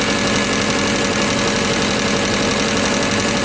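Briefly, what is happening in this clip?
Nissan H20 four-cylinder gasoline forklift engine running at a steady speed on its first run after new valve stem seals were fitted.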